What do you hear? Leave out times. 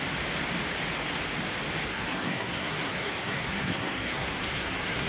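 Steady thunderstorm rain falling, an even hiss with no thunderclap.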